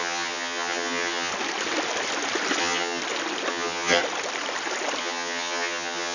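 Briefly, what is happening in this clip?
Shallow creek water running steadily through a small Gold Saver sluice box. A few short sharp knocks stand out.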